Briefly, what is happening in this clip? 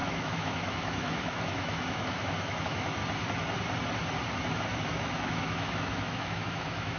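Homemade magnet-driven crankshaft machine running under its small DC electric motor: a continuous mechanical hum with steady low tones under a whirring hiss.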